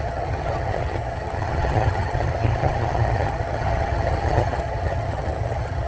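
Metrolink commuter train running at speed, heard from inside a passenger car: a steady rumble of wheels on the rails and the car's running noise.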